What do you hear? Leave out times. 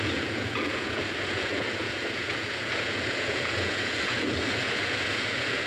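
Steady rushing hiss of a steam locomotive shed, with a few short metallic knocks.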